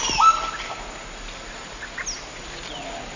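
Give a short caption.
Forest ambience.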